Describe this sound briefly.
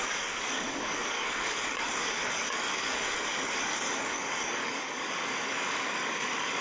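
Portable gas canister stove burning with a steady hiss and roar under an aluminium camping pot.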